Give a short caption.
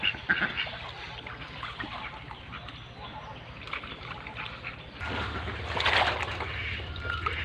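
Water poured and splashing over chopped taro stolons in a metal bowl as they are washed, in several loud bursts, with ducks quacking in between.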